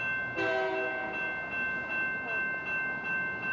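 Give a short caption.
Freight cars rumbling and clattering over the rails through a level crossing with the crossing bell ringing. After a cut, the crossing bell keeps ringing while an approaching freight locomotive sounds its air horn.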